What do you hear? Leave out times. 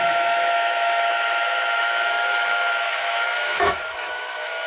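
Small hydraulic pump of an RC dump truck's hydraulic dump box whining steadily as the box is lowered.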